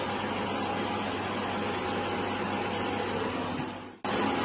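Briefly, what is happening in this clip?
A helicopter's engines running steadily close by and inside the cabin: a loud, even drone with a low hum.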